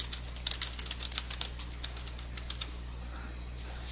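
Computer keyboard typing: a quick run of keystrokes that stops about three seconds in.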